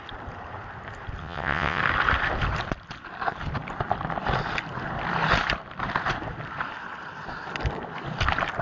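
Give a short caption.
Water rushing and splashing around a camera mounted inside a turning Archimedes screw fish pass.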